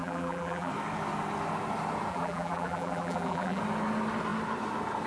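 Steady mechanical hum with a faint low droning tone, unchanging throughout.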